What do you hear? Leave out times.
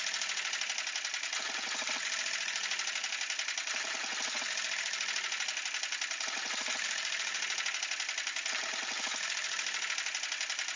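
Enjomor 6cc single-cylinder hit-and-miss model petrol engine running with its governor spring shortened.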